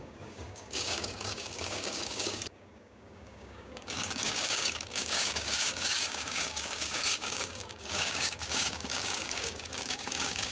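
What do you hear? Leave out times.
Clear plastic wrapping crinkling and rustling as it is pulled off a miniature metal toy kitchen set, with a few light metal clinks from the small pots and utensils.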